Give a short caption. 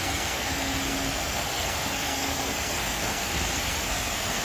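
Steady rushing roar of a tall waterfall, the water falling hard and constant.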